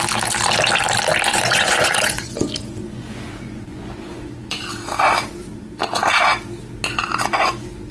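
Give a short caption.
A metal potato masher knocking and scraping against a ceramic bowl in a series of irregular strikes while it mashes cottage cheese.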